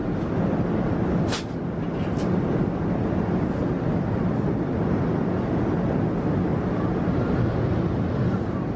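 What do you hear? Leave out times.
Steady cabin noise of an Airbus A380 in flight: an even rush of air and engine sound.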